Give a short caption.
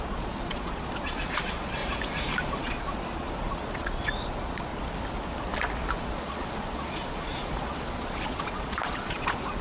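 Birds calling over a lake shore, with a steady background of gently lapping water.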